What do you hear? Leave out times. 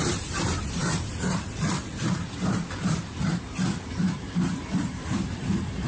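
Steam locomotive pulling away under load, its exhaust chuffing in regular beats.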